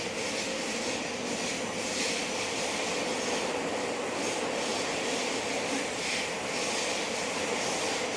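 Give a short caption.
A JR West 321 series electric train with a Hitachi IGBT inverter running on the underground JR Tozai Line.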